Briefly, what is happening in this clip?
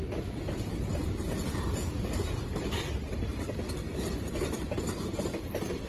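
Freight train's tank cars and covered hopper cars rolling past close by: a steady rumble with the clacking of steel wheels on the rails.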